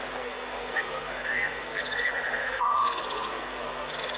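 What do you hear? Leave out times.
Night chorus of wild animals in the African bush.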